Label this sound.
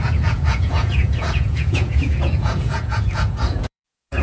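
chicken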